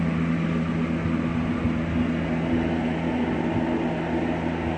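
Steady mechanical hum with several even tones, with a few faint, scattered clicks from two puppies eating raw food out of a pan.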